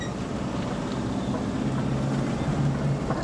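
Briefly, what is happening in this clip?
Four-wheel-drive vehicle driving over a rough dirt track, heard from inside the cabin: engine running with road and tyre noise.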